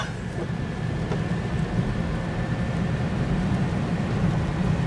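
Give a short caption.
Steady low road and engine rumble heard from inside a moving car's cabin.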